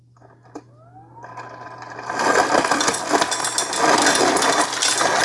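LG French-door refrigerator's through-door ice dispenser making crushed ice: the motor starts with a rising whine that levels into a steady hum. About two seconds in, a loud rattle of crushed ice pouring into a stainless steel tumbler builds up.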